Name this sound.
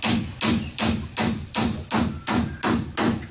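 hammer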